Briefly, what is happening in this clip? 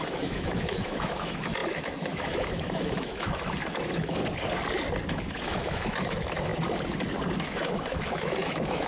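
Kayak paddle blades dipping and splashing through calm sea water as the kayak is paddled, with wind on the microphone.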